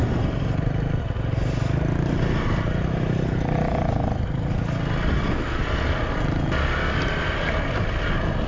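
Hero XPulse 200's single-cylinder engine running steadily while the bike is ridden slowly along a dirt trail. The sound is a loud, even rumble.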